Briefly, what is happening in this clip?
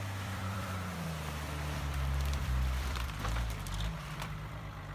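An off-road 4x4 engine revving hard as it ploughs through a muddy, water-filled track, its pitch climbing, with mud and water splashing.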